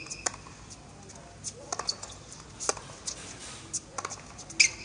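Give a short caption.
Tennis rally on a hard court: repeated sharp hits of rackets striking the ball back and forth, with short squeaks of the players' shoes on the court surface between shots.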